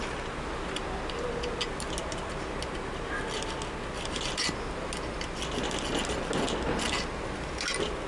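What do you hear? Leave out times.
Small steel hand tools clicking and scraping on the lock plate of an antique hammer shotgun, with a handful of short sharp metallic ticks scattered over a faint background.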